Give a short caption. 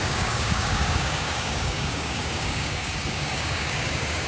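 Heavy rain pouring down in strong, gusting wind.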